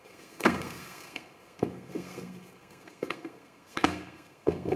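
A pair of canvas Vans Era sneakers with rubber soles being handled and set down on a cardboard shoebox and wooden floor: about five dull knocks, with the loudest about two-thirds of a second and four seconds in.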